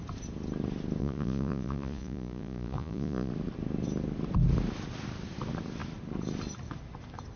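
Domestic tabby cat purring steadily, with a few light clicks and one loud low thump about four seconds in.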